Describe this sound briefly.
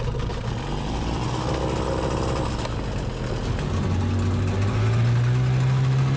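Suzuki 9.9 outboard motor starting up and running, on its first run after sitting unused.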